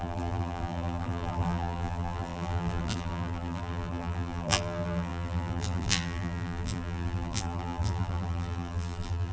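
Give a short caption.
Scattered sharp metal clicks and clinks from hand work on the underside of a car during an oil change, over a steady low rumble.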